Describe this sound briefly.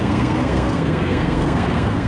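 Street traffic passing close: an auto-rickshaw goes by.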